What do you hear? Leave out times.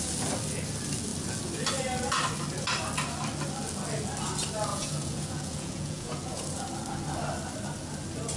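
Beef sizzling on a steel teppanyaki griddle, with a metal knife and fork scraping and clinking against the plate.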